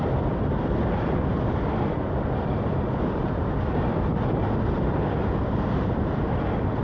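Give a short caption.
Steady wind rush on the microphone over road and engine noise from a vehicle driving on a tar road, with a few brief swells as oncoming Land Rovers pass close by.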